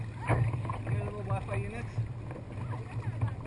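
Kayak paddle strokes and water splashing and lapping against a sea kayak's hull on choppy water, under a steady low rumble, with faint voices.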